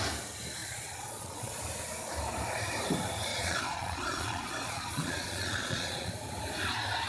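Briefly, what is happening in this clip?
Pressure washer jetting water onto the concrete pool floor: a loud, steady hiss of spray over the constant low hum of the machine.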